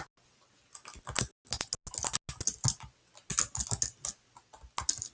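Typing on a computer keyboard: quick, irregular runs of keystrokes with short pauses between them.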